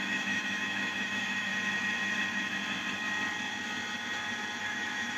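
Canon ink-tank inkjet printer running: a steady mechanical whirring with a high, even whine. The lower hum drops away about three seconds in.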